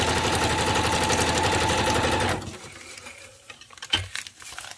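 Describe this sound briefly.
Sewing machine running steadily at speed as it stitches fabric.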